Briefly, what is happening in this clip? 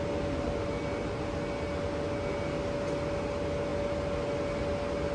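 Steady machinery drone with a constant mid-pitched hum that holds the same pitch and level throughout.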